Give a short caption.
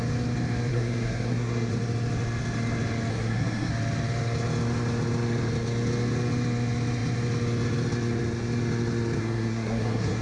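Arctic Cat F7 snowmobile's two-stroke twin engine running at trail speed through an aftermarket D&D expansion pipe and Jaws silencer can.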